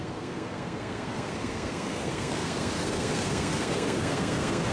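Wind rushing over a phone's microphone, mixed with the wash of ocean surf, a steady roar that grows louder through the second half.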